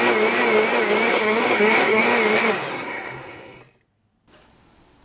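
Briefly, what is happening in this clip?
Blendtec Total Blender motor running at high speed on its Smoothie program, a loud steady whine whose pitch wavers slightly.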